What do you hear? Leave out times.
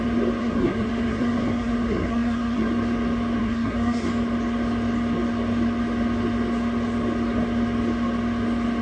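Egg incubator running: a steady mechanical hum from its fan and motor, with a constant low tone.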